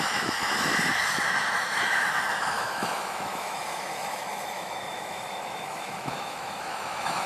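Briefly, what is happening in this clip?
JetCat PHT3 gas turbine of a radio-controlled model helicopter running at flight power with the rotor's rush, during fast low passes.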